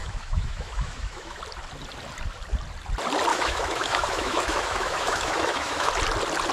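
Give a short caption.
Fast-flowing river water rushing, with irregular low rumbles.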